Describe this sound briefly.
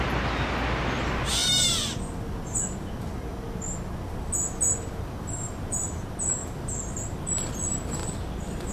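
Fledgling songbirds calling in woodland over a steady background hiss of other birds.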